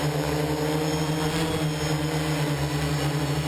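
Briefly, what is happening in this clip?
Hexacopter's electric motors and propellers buzzing steadily in flight, a constant hum of several held tones over a rushing hiss.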